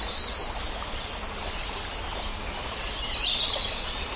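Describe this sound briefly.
Woodland ambience: a steady background hiss with small songbirds chirping and calling often, in short high notes that drop in pitch.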